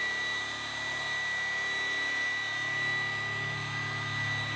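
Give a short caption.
Rupes LHR15 random-orbital polisher running on car paint with a foam finishing pad, a steady high motor whine.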